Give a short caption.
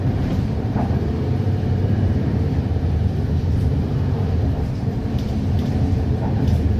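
Interior of a Mercedes-Benz Citaro O530 diesel bus with a 6-speed ZF Ecomat automatic gearbox, under way: a steady engine and drivetrain drone that rises and falls with speed, with a few sharp knocks from the body.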